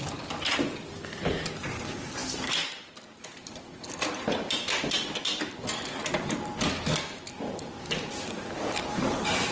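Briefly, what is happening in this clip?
Indistinct voices with a run of sharp clicks and knocks throughout.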